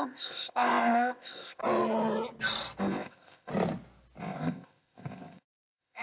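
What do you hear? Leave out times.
Donkey braying: loud drawn-out hee-haw notes.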